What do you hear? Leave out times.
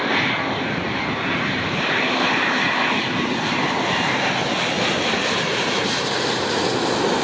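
Airbus A350 airliner's Rolls-Royce Trent XWB jet engines on landing approach.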